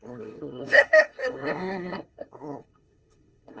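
A small Yorkshire terrier growling in several short bouts, held in its owner's arms.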